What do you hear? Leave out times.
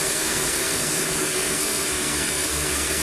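A steady mechanical drone with hiss and a low hum.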